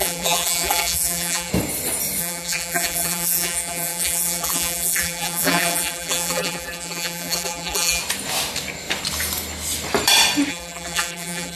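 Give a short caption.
Metal spoons clinking and scraping against plates as people serve themselves and eat. The clatters come irregularly.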